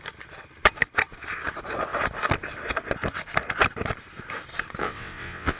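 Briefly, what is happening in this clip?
Quad bike engine running, heard from a camera mounted on the quad.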